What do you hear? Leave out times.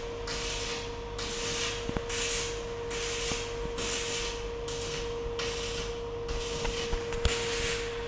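Electric arc welding on the steel bars of a lift cage.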